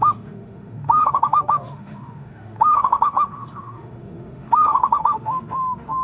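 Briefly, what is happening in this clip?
Zebra dove (perkutut) cooing.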